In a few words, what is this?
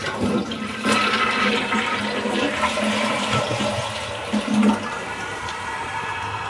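toilet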